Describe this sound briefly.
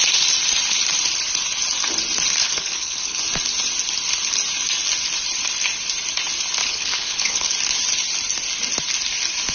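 Chopped small onions going into hot oil in a kadai, sizzling: the frying hiss flares as they hit the oil and settles into a steady sizzle. A few light clicks sound over it.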